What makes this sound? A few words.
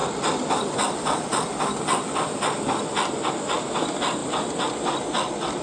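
model train sound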